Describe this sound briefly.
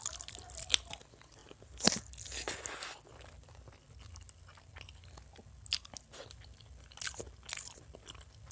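Close-up eating sounds of a person eating chicken curry and rice by hand: chewing and biting, with many irregular short, sharp clicks and smacks, over a steady low hum.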